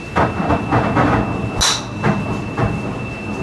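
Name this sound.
golf club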